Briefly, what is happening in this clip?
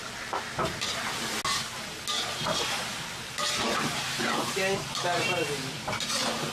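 Metal spatula stirring and scraping duck curry around a large metal kadai in repeated strokes, the curry sizzling as it fries.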